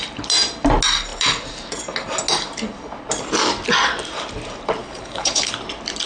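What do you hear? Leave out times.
Metal spoon and fork clinking and scraping against ceramic plates in quick, irregular clicks, mixed with the wet mouth sounds of people eating biryani.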